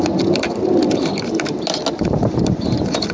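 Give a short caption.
Scattered light clicks and knocks of plastic airbox parts being handled and pushed into place around a rubber grommet in a car's engine bay.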